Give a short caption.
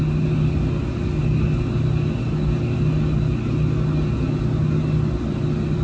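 Steady low background hum with a faint hiss, even and unchanging throughout.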